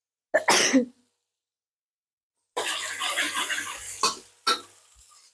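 A single sharp cough about half a second in. From about three seconds in, sliced spices and kaffir lime leaves sizzle in hot oil in a wok, with a couple of clinks of the spatula against the pan.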